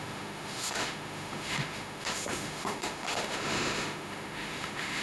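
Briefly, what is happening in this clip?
Tarot cards being dealt from the deck and laid down on a cloth-covered table: a string of short card flicks and soft slaps with some sliding rustle.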